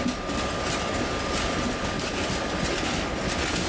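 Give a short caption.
Broad-gauge freight train of ore wagons rolling past in a steady rumble.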